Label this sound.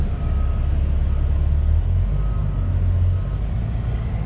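backup alarm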